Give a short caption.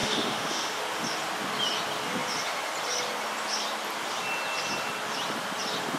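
Backyard outdoor ambience.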